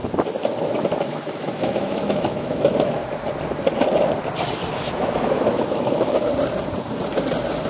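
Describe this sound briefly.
Skateboard wheels rolling steadily over a wooden plank boardwalk, a continuous rolling noise.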